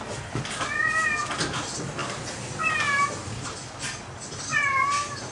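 A domestic cat meowing three times, about two seconds apart: short, high calls that bend in pitch.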